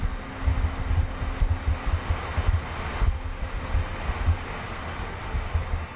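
Wind buffeting a GoPro Hero 3's microphone during a fast ski run down a groomed piste, in irregular low gusts, with the skis hissing over the snow, loudest about two and a half seconds in.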